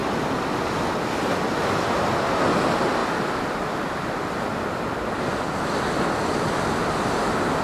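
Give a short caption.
Rough sea surf breaking and washing continuously on the beach and sea wall, with some wind on the microphone.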